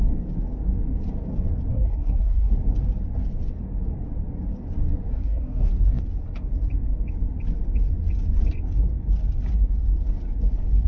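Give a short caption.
A car on the move: a steady low rumble of engine and road noise, with scattered sharp knocks.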